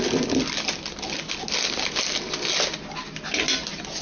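Plastic cracker sleeve crinkling and crackling as it is handled, a rapid run of small crackles.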